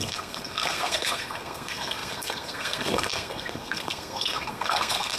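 Kayak paddle dipping into calm water, with small splashes and drips off the blade coming irregularly about once a second.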